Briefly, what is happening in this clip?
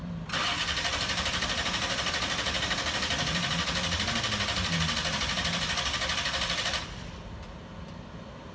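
Grave Digger monster truck's supercharged big-block V8 being started: two long whirring cranking spells.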